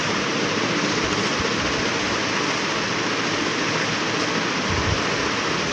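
A steady rushing hiss that runs evenly without pauses or changes in pitch.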